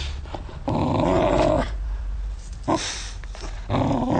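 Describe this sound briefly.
Belgian Malinois play-growling and barking in short, irregular bursts while it lunges and snaps at a fur toy.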